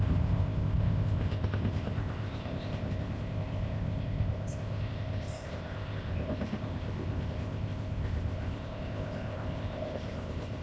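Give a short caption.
Double-stack intermodal freight train passing at speed: a steady rumble and rattle of well-car wheels on the rails, with a constant high tone running over it.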